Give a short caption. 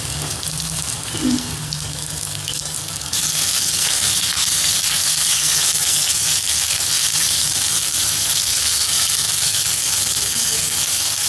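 Flour-coated chicken drumsticks deep-frying in hot oil.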